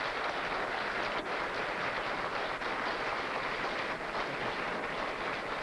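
Audience applauding: a steady, dense patter of many hands clapping.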